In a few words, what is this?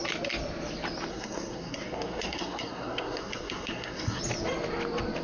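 birds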